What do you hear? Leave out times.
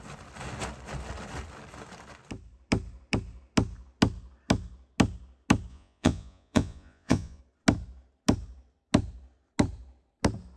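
Hammer striking wood.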